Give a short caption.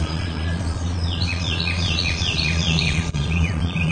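A songbird singing.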